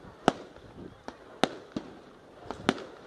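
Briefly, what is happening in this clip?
Fireworks bursting in the air.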